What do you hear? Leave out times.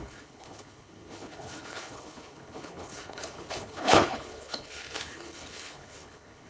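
Cardboard box and packaging being handled: flaps opened and contents shifted.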